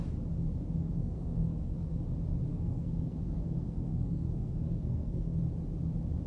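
Loud, steady low rumble with a hum running through it, from the ground shaking during a strong earthquake.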